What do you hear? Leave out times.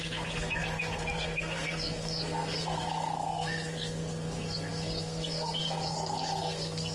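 Wild birds calling.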